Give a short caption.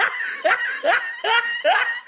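Person laughing loudly: a wavering drawn-out laugh.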